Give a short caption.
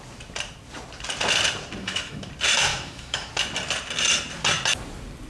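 Clicks and rustling from a camcorder tape cassette being handled and its tape pulled out in several pulls. The pulls come as bursts.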